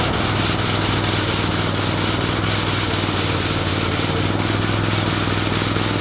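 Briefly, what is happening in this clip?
Avant 225 compact loader's engine running steadily under a loud hiss from its front rotary sweeper brush scrubbing asphalt.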